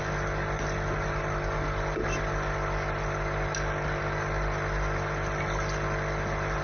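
Aquarium filter running: a steady low hum with faint water trickling, and a soft tap about one and a half seconds in.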